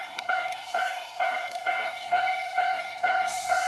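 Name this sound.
crossing bell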